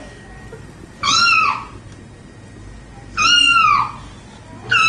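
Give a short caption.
Kitten meowing, played through a TV's speakers.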